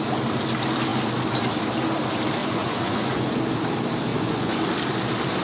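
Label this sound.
deep frying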